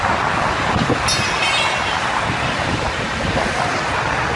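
Steady wind noise on the microphone over outdoor construction-site noise, with a single knock about a second in.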